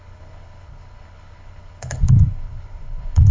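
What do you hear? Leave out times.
Computer keyboard keystrokes picked up by a desk microphone.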